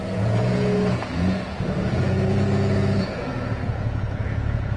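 An off-road 4x4's engine revving in bursts as it works through a section, the longest and loudest burst a little over a second about halfway in, then dropping back to a lower running sound.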